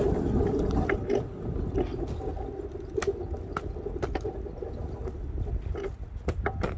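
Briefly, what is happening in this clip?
Ride-on scale train running on the track.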